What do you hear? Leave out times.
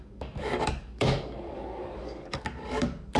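A fingerboard with trucks fitted, worked by fingers on a wooden tabletop.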